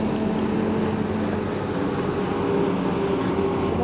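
A motor vehicle's engine running steadily, a hum with several held tones.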